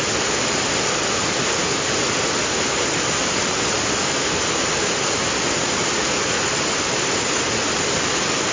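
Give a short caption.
Waterfall falling into a small plunge pool: a steady, unbroken rush of water that does not change.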